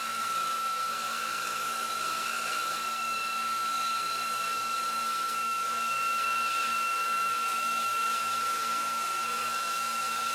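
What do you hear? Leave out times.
Bench-mounted electric motor-generator test rig running steadily, giving a high whine over a low hum. The EV drive motor is spinning the ReGen-X quantum motor, which the builder has switched into what he calls regenerative acceleration mode, charging a battery.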